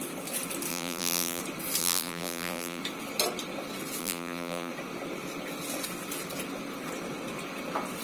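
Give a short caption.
Dry onion skin crackling and rustling as it is peeled off with a knife.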